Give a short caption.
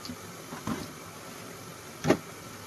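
Knife cutting tomatoes on a plastic cutting board.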